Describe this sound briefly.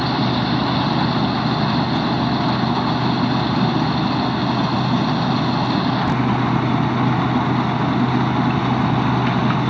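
Combine harvester cutting paddy: its diesel engine and threshing machinery run in a loud, steady drone with a constant low hum.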